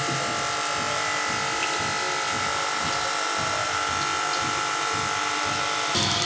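Battered potato tikkis sizzling steadily in hot frying oil in a pan, with a spatula clicking against the pan just at the start.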